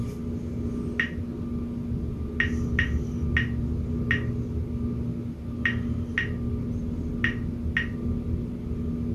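Geiger counter clicking sparsely and irregularly, about ten short clicks, as it counts radiation at a low rate with the uranium ore moved far from the tube.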